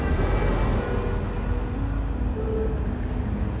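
A steady low rumble with faint held tones drifting slowly in pitch.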